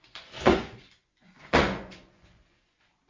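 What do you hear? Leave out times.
Handling of a paper envelope and its contents on a wooden table: several short rustles and knocks.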